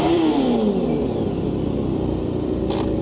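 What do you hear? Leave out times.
Honda inline-four motorcycle engine heard from the rider's seat while riding.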